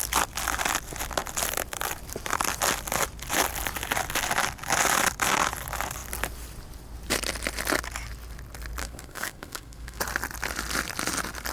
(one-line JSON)
{"title": "lichens on stones, Portugal - lichens on stones", "date": "2012-07-19 16:30:00", "latitude": "40.85", "longitude": "-8.19", "altitude": "1050", "timezone": "Europe/Lisbon"}